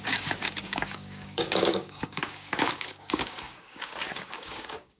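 Scissors cutting through a padded paper mailer, a run of sharp snips and paper crackles that are loudest about halfway through, then quieter rustling and crinkling as the paper envelope is pulled open.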